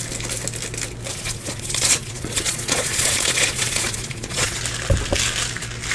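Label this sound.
plastic wrap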